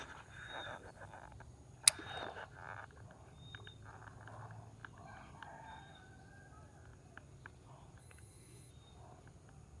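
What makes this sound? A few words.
bird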